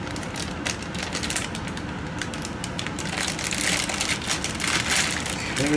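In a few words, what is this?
plastic bag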